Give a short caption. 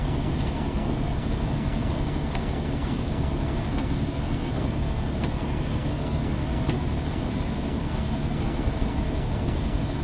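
Steady in-cab noise of a truck driving on a wet highway: a low, even engine drone over the hiss of tyres on the wet road.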